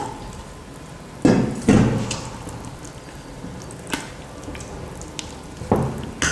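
Silicone spatula stirring milk into thick chocolate biscuit batter in a glass bowl: soft wet squishing, with a few sharp knocks of the spatula against the glass, two about one and a half seconds in and two more near the end.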